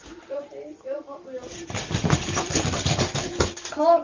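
Die-cast Hot Wheels monster trucks racing down an inflatable air mattress: from about halfway through, a dense run of clattering, scraping noise as the toy trucks roll and tumble. Quiet murmured words come first.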